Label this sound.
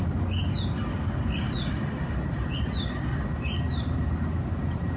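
bird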